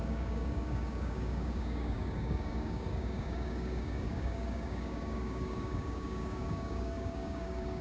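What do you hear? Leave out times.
MAN 35.480 concrete mixer truck's six-cylinder diesel engine running steadily at standstill: a low drone with several steady whining tones over it.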